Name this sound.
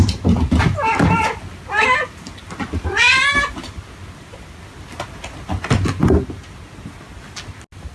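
cat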